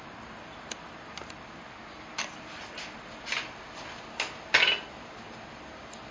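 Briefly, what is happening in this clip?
Sharp metal clacks and clinks from working a cast-iron taiyaki griddle and its molds, about ten spread irregularly over the span.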